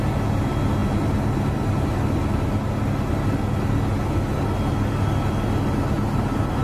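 Steady engine drone of the aircraft flying overhead with the camera: a constant low hum with a few faint, steady whining tones above it.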